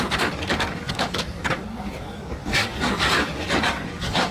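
Radio-controlled touring cars on an asphalt track, heard as a run of short rasping bursts of tyre scrub as they slide through the corners.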